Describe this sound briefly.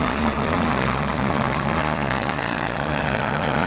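Crop-spraying helicopter flying low on a pesticide spraying run over vineyards, its rotor and engine giving a steady drone.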